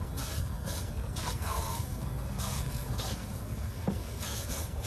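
Garden hose spraying water in a thin jet that hisses in short, uneven bursts as it splashes onto wet patio pavers.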